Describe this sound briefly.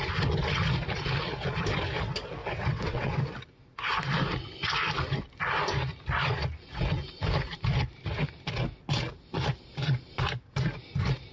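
Wire whisk stirring cake batter in a plastic bowl, in irregular wet scrapes.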